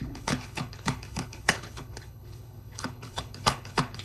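A deck of tarot cards being shuffled by hand: a run of short, sharp card slaps, irregular, about four a second.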